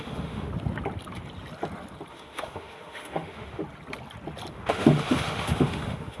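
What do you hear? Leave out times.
Water slapping and sloshing against the hull of a small outrigger boat on choppy sea, in irregular surges, with wind buffeting the microphone.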